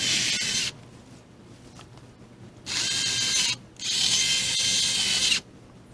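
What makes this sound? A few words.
power saw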